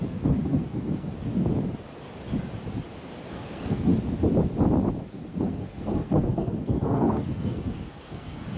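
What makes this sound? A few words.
wind noise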